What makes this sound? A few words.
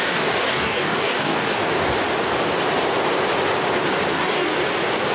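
ocean waves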